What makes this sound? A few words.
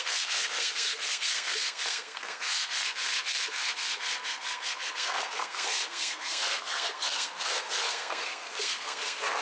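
cloth rubbing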